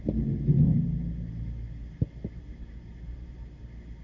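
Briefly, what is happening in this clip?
A football being struck at a goalkeeper in training.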